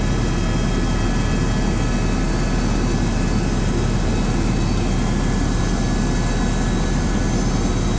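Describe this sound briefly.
Helicopter in steady cruise heard from inside the cabin: a loud, unbroken low rotor drone with a steady whine over it.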